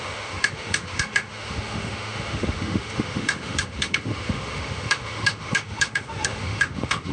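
A hammer tapping on a small wooden frame: quick, sharp taps in three bursts, with the last burst the longest at about a dozen taps. Each tap has a brief metallic ring.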